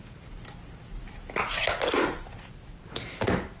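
Ink pad being tapped onto a large rubber stamp mounted on an acrylic block, a few light taps about one and a half seconds in and another near the end.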